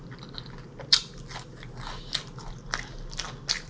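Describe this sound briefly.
A person chewing crunchy breakfast food close to the microphone: many crisp crunches and wet mouth clicks.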